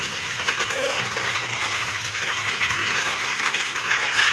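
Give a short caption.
Rice vermicelli frying in oil in a wok over a gas burner: a steady sizzle, with scattered light ticks.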